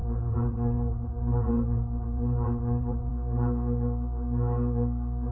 South River City, Austin, TX, USA - Jardine's Ceiling Fan
Recorded with a pair of JrF c-series contact mics and a Marantz PMD661